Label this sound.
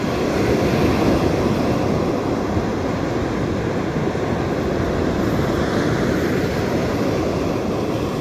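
ocean waves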